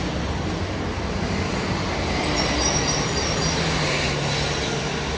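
City buses and heavy avenue traffic running at a bus platform: a loud, steady low rumble with a brief high-pitched squeal about two and a half seconds in.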